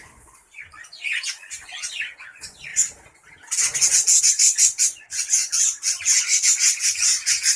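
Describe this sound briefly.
Budgerigars chattering and squawking in bouts of fast, scratchy trills, with short pauses between the bouts.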